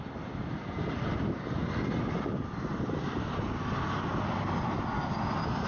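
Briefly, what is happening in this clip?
An Embraer E175 regional jet on short final, its twin turbofan engines running at approach power and growing slightly louder as it comes in.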